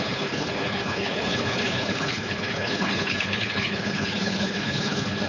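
Sciaky resistance seam welding machine running as its copper wheel electrode rolls along a stainless steel sink's rim: a steady rushing hiss with a faint steady whine over it.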